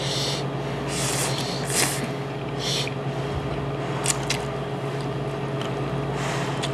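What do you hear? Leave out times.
People slurping ramen noodles, a run of repeated sucking slurps, over a steady low hum.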